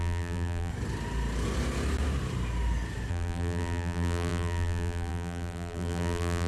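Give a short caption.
Honda Dio scooter's single-cylinder four-stroke engine running, heard at the exhaust, its speed rising and falling several times.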